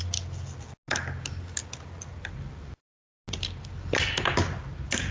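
Irregular light clicks and taps at close range, busiest about three and a half to four and a half seconds in, over a faint low hum.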